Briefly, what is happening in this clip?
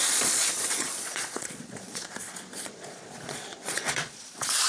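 Playing cards of a 32-card deck being handled and laid out on a table mat: sharp card snaps scattered through.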